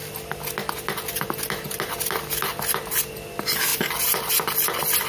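Metal spoon stirring cornflour into oil in a steel bowl, making a paste, and clicking against the bowl about two to three times a second.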